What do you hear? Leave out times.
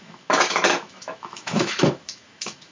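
Packing tape on a shipping box being picked at and pulled, giving several short bursts of scraping, rasping and tearing noise.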